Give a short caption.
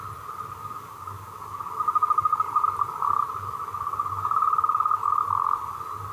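A steady chorus of calling wild animals in a high, narrow pitch band.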